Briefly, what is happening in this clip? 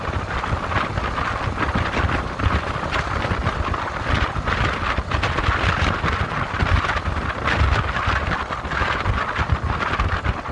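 Motorcycle ridden at road speed, its engine running steadily under a constant rush of wind noise on the microphone, with fluttering buffeting throughout.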